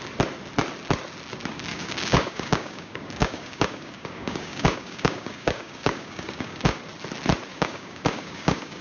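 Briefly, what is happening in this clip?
Fireworks display.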